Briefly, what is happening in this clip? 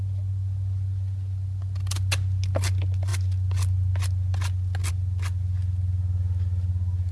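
Wood fire crackling with many scattered sharp pops over a steady low hum.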